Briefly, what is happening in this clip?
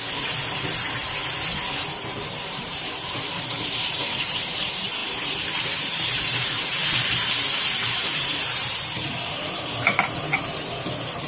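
Floured fish fillets frying in a pan of hot oil, a steady sizzling hiss.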